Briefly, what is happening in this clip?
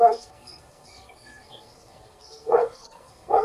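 A dog barking in short barks: four in quick succession, two single barks.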